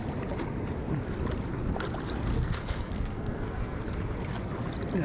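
Steady rush of water pouring over and below a dam spillway.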